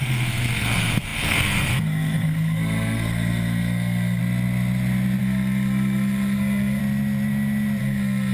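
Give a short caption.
Inline-four sport bike engine ridden at highway speed, heard from on the bike with wind rush over it; the engine note climbs and drops several times with throttle and gear changes.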